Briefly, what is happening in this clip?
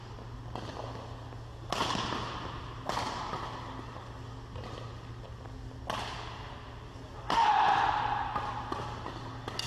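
Badminton rackets striking the shuttlecock hard in a fast doubles rally.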